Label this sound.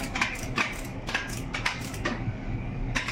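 clatter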